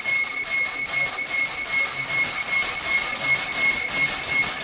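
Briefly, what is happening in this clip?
Hindu puja hand bell (ghanta) rung rapidly without pause, a loud steady ringing of several high bell tones.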